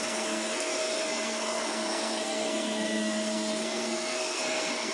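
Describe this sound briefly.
Upright vacuum cleaner running steadily on carpet: a constant motor whine over rushing air, changing a little as the head is pushed along.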